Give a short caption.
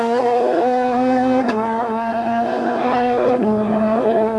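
Rally car engine running at high revs, its pitch held nearly level for long stretches and broken by brief drops at gear changes a few times.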